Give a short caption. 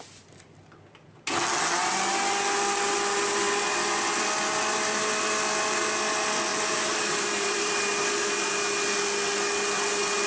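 Electric mixer grinder running at full speed, blending frozen watermelon pieces into a pulpy juice.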